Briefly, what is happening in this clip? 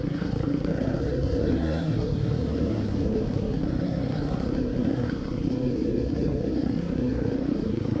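Yamaha Raptor quad's single-cylinder engine running continuously while riding a dirt trail, its pitch rising and falling with the throttle.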